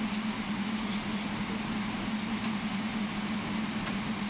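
Steady cabin noise inside a Boeing 777-300ER taxiing to the runway: a constant low hum over an even rushing sound from the engines at taxi power and the airflow.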